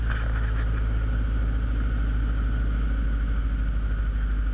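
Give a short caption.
Bush plane's piston engine and propeller droning steadily inside the cockpit in flight.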